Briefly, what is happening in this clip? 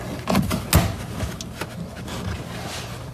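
A trim removal tool and fingers working at a stubborn plastic retaining clip in the carpeted trunk lining: scattered small clicks, taps and scrapes of plastic.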